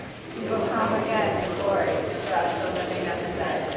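Speech only: a person speaking.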